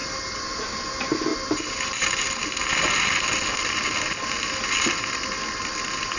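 Stick (MMA) welding arc burning at a steel square-tube joint: a dense crackling hiss that starts about one and a half seconds in, once the electrode strikes, and runs on steadily.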